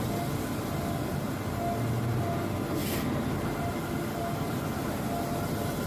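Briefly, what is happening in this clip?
Large-format eco-solvent printer (3.2 m Jade, four Epson i3200 heads) printing: a steady machine running noise from the carriage and media drive.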